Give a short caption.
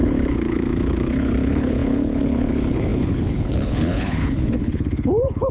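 Kawasaki 450 four-stroke single-cylinder dirt bike engine running under load with the throttle rising and falling.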